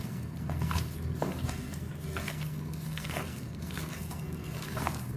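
A hand mixing raw chicken pieces with yogurt and spice powders in a stainless-steel pressure cooker to marinate them: soft, irregular wet squelches with small clicks of meat against the pot.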